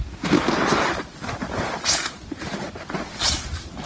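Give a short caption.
Irregular rustling, scraping and crunching noises in uneven bursts, with a few sharp clicks.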